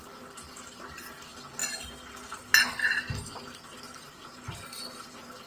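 Metal spoon and fork clinking and scraping faintly on a glass plate as vegetables are scooped up, with a few sharp taps; the loudest is about two and a half seconds in.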